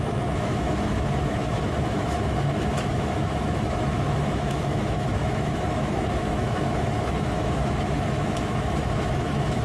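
Steady hum of a running fan, with a few faint soft ticks now and then.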